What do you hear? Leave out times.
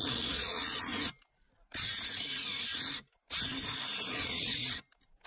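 Ryobi angle grinder with a cut-off wheel cutting through a steel floating-shelf bracket rod, a steady high grinding whine.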